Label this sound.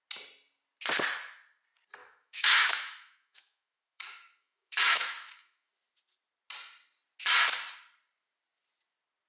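air stapler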